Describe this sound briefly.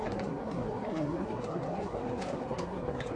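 Wood logs burning in a fireplace: a steady low rumble of flames with frequent sharp crackles and pops scattered throughout.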